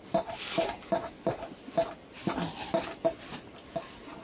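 Flat stone grinding slab tapping and knocking lightly against a steel bowl while ground fiddlehead paste is scraped off it into the bowl: irregular short knocks, about three a second, each with a brief metallic ring.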